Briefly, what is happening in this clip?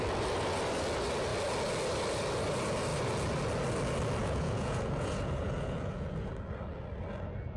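Fighter jet flying past overhead.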